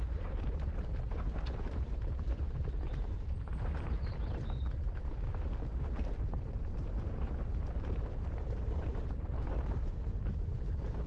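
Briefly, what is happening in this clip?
Mountain bike descending a rough enduro trail, heard from an onboard camera. Wind buffets the microphone with a heavy, steady rumble, over the crunch of the tyres and frequent clicks and knocks from the bike on stones.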